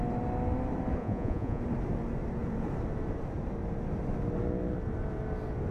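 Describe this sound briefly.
Honda CBR1000RR inline-four sportbike engine pulling hard under load.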